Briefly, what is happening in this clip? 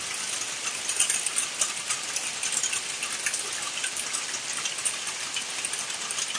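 Steady rain falling, a dense patter of drops hitting the puddled ground and the roofs.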